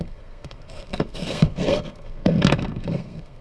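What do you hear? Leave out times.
Kitchen knife chopping garlic cloves on a plastic cutting board.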